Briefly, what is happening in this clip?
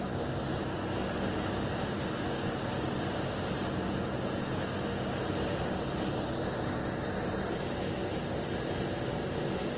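Powercity diesel generator set running steadily, a loud even engine drone with a faint steady high whine above it.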